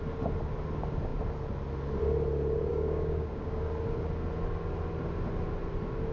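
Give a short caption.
Jeep Renegade driving slowly over a rough unpaved gravel forest road. The engine's pitch steps up and down several times with the throttle, over a continuous low rumble from the tyres and suspension on the loose surface.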